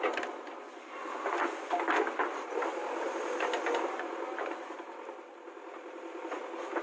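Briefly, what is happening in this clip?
JCB 3DX backhoe loader digging: the engine running under hydraulic load, with a series of sharp knocks and scrapes as the bucket works through the soil.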